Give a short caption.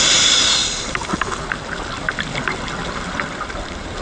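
A scuba diver's regulator breathing cycle heard underwater: hissing inhalations alternating with bubbling rushes of exhaled air, with quieter pauses between breaths.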